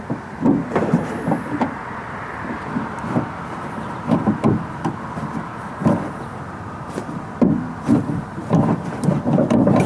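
Irregular clicks, taps and knocks of pliers and the metal door-handle rod against the latch's plastic clip and the sheet-metal inside a Honda Odyssey front door. A busier run of clatter comes near the end.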